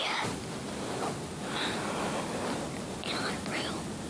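A person whispering faintly in short breathy snatches, over near silence.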